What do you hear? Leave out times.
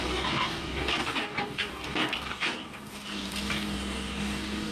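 Doosan DX140W wheeled excavator running steadily while its hydraulic sleeper-changer attachment digs into the track ballast, the stones clattering and scraping in quick irregular knocks.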